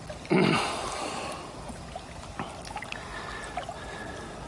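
A single loud splash of water about half a second in, trailing off over about a second, over faint steady background noise.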